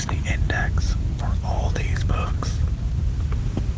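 A person whispering, short breathy syllables over a steady low rumble.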